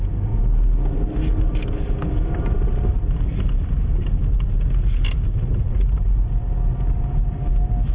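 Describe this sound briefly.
Audi A4's engine running hard, its revs rising and falling, as the car drives and slides on a snow-covered track, heard from inside the cabin over a heavy low rumble. Scattered sharp knocks and clicks come through now and then.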